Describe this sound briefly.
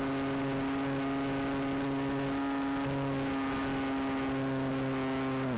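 Electric motor and propeller of a TW 747 Cessna-style RC model plane, heard from the onboard camera, running at steady cruise throttle with a whine.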